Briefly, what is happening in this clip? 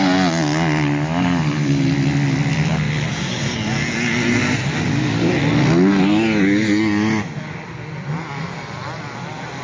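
Enduro motorcycle engines at racing speed, revving up and down through the gears in repeated passes.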